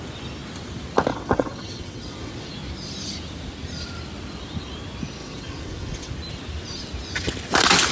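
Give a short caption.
Cricket ball cracking off the bat in practice nets.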